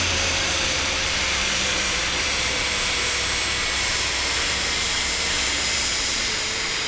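Steady airy rush with a low steady hum underneath, in a dynamometer cell just after the Dodge Challenger's engine has come off a rev.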